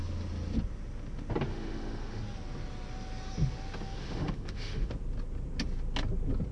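Clicks and knocks from a code scanner being plugged into the car's diagnostic port under the dashboard. A steady whine runs for about two and a half seconds in the middle.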